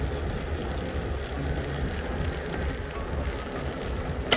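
Riding noise from a moving e-bike: a steady low rumble of tyres and air moving past, with a single sharp click near the end.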